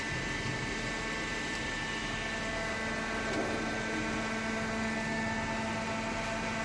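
Hydraulic power unit of a single-cylinder vertical scrap baler running: a steady motor hum with a constant pump whine over it.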